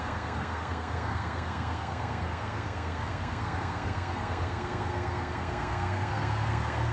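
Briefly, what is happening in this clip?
JR West KiHa 187 series diesel multiple unit pulling out of the station under power, its diesel engines running with a low hum that strengthens as it accelerates.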